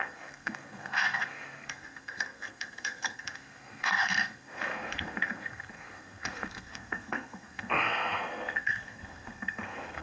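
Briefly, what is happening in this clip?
Small metallic clicks and scrapes of a steel pick and a valve spring compressor as collets are worked into the spring retainer on a Triumph T120R cylinder head. Several sharper clinks are scattered through, and a faint steady high whine runs underneath.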